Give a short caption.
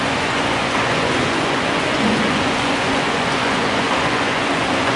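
Steady even hiss of room noise with a faint low hum running under it, unchanging throughout.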